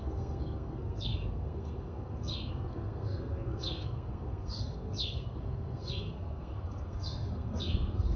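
A bird calling over and over: a short, high, falling chirp repeated a little over a second apart, with fainter notes in between, over a low steady background rumble.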